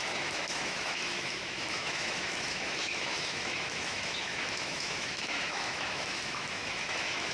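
Steady rain falling, with single drops hitting close by now and then and one sharper drop strike near the end.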